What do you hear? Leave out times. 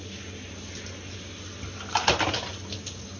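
Bathtub faucet water running steadily.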